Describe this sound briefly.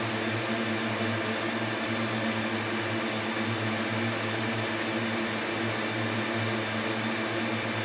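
Textile yarn machinery running in a mill: a steady drone of motor hum with several steady tones under a constant hiss.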